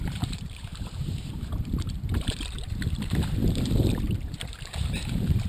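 Wind buffeting the microphone over water slopping against a kayak, with small splashes from herring hooked on a string of feathers thrashing at the surface.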